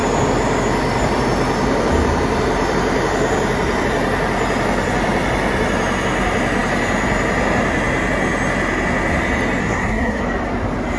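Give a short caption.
Radio-controlled scale construction models at work: electric-motor whines that rise, hold and fall away, over a steady background din.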